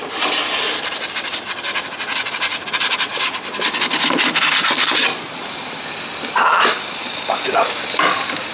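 Wooden pizza peel scraping across the baking stone of an Ooni Koda gas pizza oven as a pizza is slid off it. The rough rasping grows louder over about five seconds and stops abruptly, followed by a few brief knocks.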